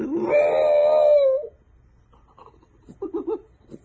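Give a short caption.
French bulldog howling.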